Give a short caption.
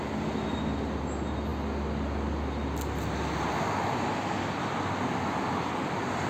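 Steady road-traffic noise from the MKAD motorway.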